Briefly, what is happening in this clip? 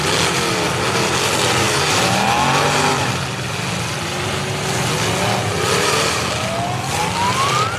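Demolition derby cars' engines revving hard and racing up and down as several cars ram each other in the dirt arena after the green flag, with the odd knock of a hit.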